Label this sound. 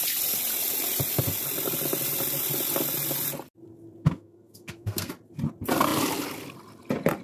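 water tap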